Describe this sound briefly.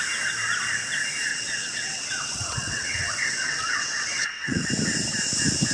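Birds chirping in quick runs over a steady high-pitched hiss and a thin, steady whistle-like tone. Low rustling and knocking now and then as the bamboo trigger sticks are handled in the sandy hole, with two abrupt breaks in the sound.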